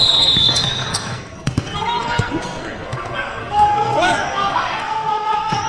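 A basketball dribbled on a hardwood gym floor, heard as a few sharp thuds, against indistinct voices of players and spectators.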